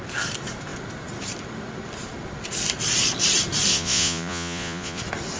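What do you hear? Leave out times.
Hands rubbing and smoothing a freshly glued paper pocket down onto cardstock, making soft papery swishes.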